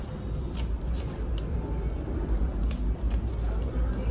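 Scissors cutting through clear plastic packaging: irregular short snips and crinkling plastic over a steady low hum.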